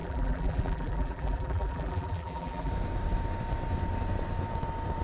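Three-wheeled Can-Am Spyder F3T riding at highway speed, about 50 mph: a heavy rush of wind on the microphone with a loud, steady hum held at one pitch throughout. The owner believes the hum comes from the misaligned final drive belt rubbing against the side of the front pulley.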